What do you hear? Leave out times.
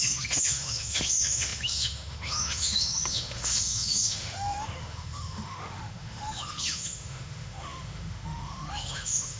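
Baby long-tailed macaque screaming in high, wavering squeals, the distress cry of an infant wanting to nurse.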